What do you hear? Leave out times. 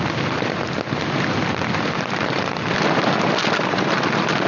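Heavy rain falling steadily.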